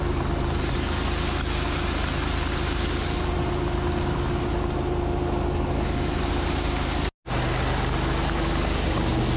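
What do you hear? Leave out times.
Truck engine running steadily at idle, a constant hum.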